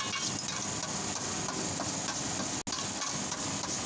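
A metal spoon clinking and scraping against a stainless steel shawarma tray as shaved chicken is gathered up, in repeated short clicks, some with a brief metallic ring, over a steady background rumble.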